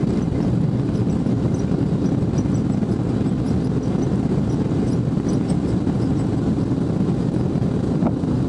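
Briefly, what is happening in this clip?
Cabin noise of a Lockheed L-1011 TriStar climbing out after takeoff: the steady, loud rumble of its Rolls-Royce RB211 turbofans at climb power, mixed with the rush of air past the fuselage, heard from inside the cabin.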